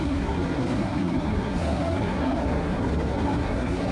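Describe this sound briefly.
JR 205 series electric train with inner-fan traction motors, heard from inside the car while running at speed: a steady rumble of wheels on rail with a motor hum, and fainter whining tones that drift up and down in pitch.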